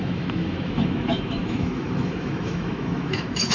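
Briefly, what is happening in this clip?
Glass cups clinking and knocking on a hard countertop.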